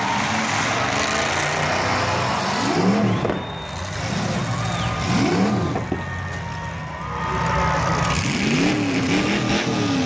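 Demolition derby cars' engines running together in the arena, with several revs rising and falling, about two and a half, five and a half and eight and a half seconds in.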